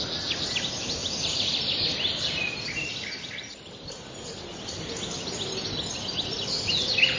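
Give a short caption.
Looped nature ambience of birds chirping and insects over a steady hiss.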